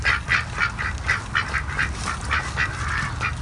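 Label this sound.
duck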